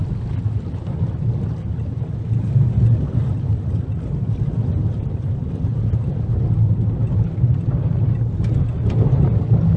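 Horse-drawn tram rolling along its rails: a steady low rumble, with a few faint clicks in the later part.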